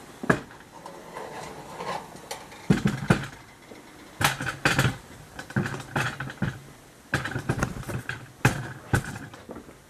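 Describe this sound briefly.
Irregular knocks, clicks and rustling from a camera and a cooking pot being handled while someone walks, with footsteps.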